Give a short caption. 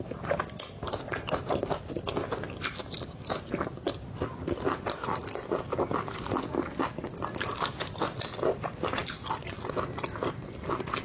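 Close-miked chewing of spicy braised octopus: a steady run of irregular wet mouth clicks and bites as the tentacles are chewed.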